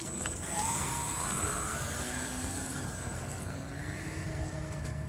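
Small battery-powered RC model plane's electric motor and propeller whining as it throttles up for a takeoff run, the pitch rising from about a second in, climbing again around four seconds in, then holding steady.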